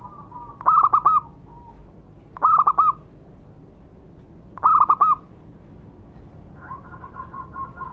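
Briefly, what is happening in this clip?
Zebra dove (perkutut) cooing.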